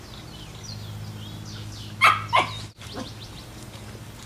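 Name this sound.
dog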